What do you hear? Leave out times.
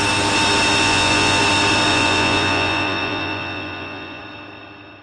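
Extremely loud, overdriven noise with several steady high whining tones, as in a deliberately distorted 'earrape' edit.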